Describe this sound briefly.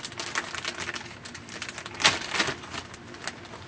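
Paper and packaging being handled: scattered rustles, crinkles and light taps.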